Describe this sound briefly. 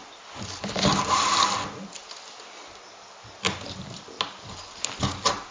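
Leather belt being hand saddle-stitched with two needles and an awl.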